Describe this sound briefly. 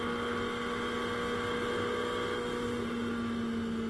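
In-car sound of a Ferrari 488 GT3's twin-turbo V8 running hard at racing speed. Its pitch is held high and climbs slowly with a couple of gear changes.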